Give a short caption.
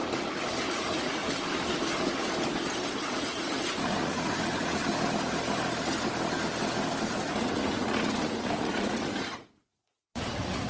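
A few sharp knocks as a wooden door-jamb board is worked loose.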